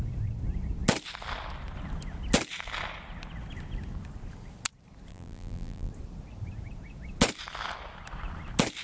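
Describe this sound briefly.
Type 14 Nambu pistol firing 8mm Nambu rounds in slow, uneven single shots, about five in all, each a sharp crack with a short echo. A low wind rumble on the microphone fills the gaps between shots.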